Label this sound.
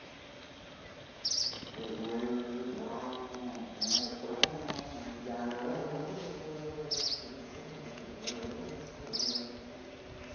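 chirp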